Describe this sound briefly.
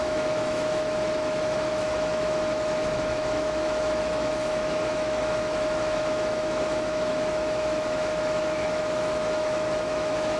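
Steady whirring noise with a constant mid-pitched whine: an electric fan motor running.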